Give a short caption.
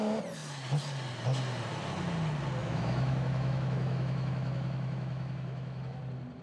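Pro street diesel pickup engine running flat out under load.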